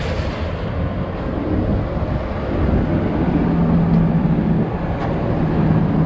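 Vehicle noise: a steady rumble with a low engine hum that comes in about halfway and grows a little louder.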